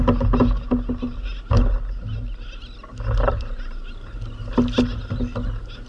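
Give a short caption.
Scattered knocks and bumps on a plastic sit-on-top kayak as a fish is handled and stowed.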